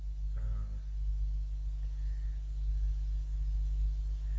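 Steady low hum in the recording. A short bit of the man's voice comes about half a second in.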